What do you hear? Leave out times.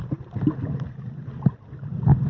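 Muffled underwater noise heard through a submerged camera.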